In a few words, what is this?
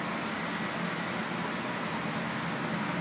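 recycling machinery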